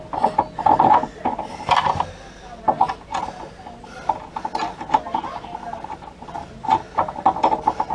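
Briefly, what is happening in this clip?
Chrome cover of a kitchen wall tap being screwed back on by hand: a run of small metallic clicks and scrapes from the threads, with a few louder knocks.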